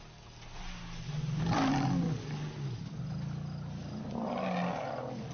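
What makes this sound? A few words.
lion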